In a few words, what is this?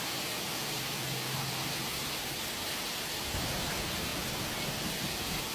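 rain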